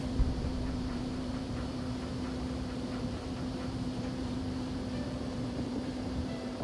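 Vertical wind tunnel's fans and airflow running at flying speed: a steady rush of air with a constant low hum.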